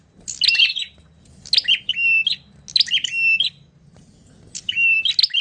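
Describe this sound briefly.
Tailorbird (prenjak kepala merah) calling noisily.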